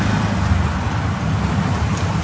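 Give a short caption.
Engine of a three-wheeled auto-rickshaw running at road speed, heard from inside its open-sided cab.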